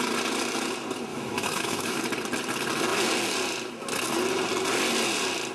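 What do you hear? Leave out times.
Ford Mustang drag car's engine running at the starting line, revved so its pitch rises and falls.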